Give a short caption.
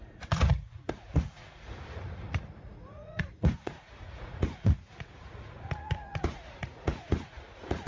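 Aerial firework shells bursting in an irregular volley of sharp booms and cracks, about twenty in all, some coming in quick clusters.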